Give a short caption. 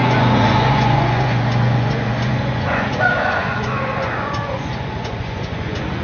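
Low steady hum of an idling vehicle engine.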